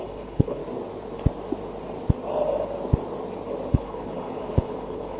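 A pause in speech on an old cassette recording: faint background hum and hiss with a soft low thump repeating evenly, a little more than once a second.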